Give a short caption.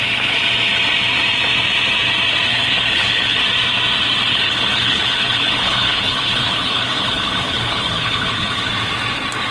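HO scale model freight train running along the layout: the wheels of the cars clatter steadily over the track, over the Alco C425 locomotive's sound-decoder diesel sound.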